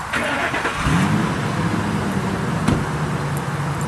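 An engine starts up about a second in, its pitch rising briefly and then settling into a steady idle.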